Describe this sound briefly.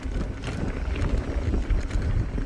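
Wind buffeting the microphone of a mountain biker riding a rocky dirt trail, with the clatter and knocks of the bike and its tyres over rock throughout.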